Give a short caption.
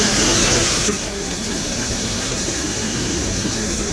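Small surf breaking and washing up the sand close by, with wind buffeting the microphone.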